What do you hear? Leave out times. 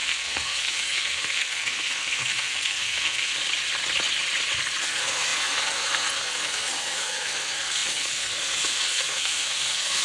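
Pieces of starch-coated Dungeness crab frying in hot oil in a nonstick pan, a steady sizzle.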